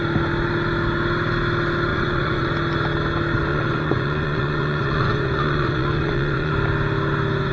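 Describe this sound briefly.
Honda Rancher ATV engine running steadily at low trail speed, the pitch hardly changing.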